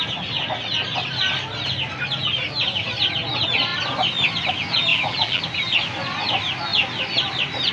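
Young Aseel chickens peeping without a break: many short, high, falling chirps overlapping one another.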